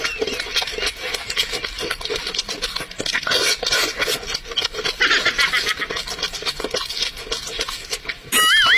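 Close-miked mukbang eating: wet chewing and smacking, with hands tearing apart braised chicken, as a dense run of small crackles and clicks. About eight and a half seconds in, a louder wavering high-pitched squeal starts.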